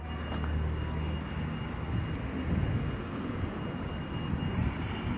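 Town street noise: a steady low rumble of traffic, strongest in the first second or so, with a faint steady high whine.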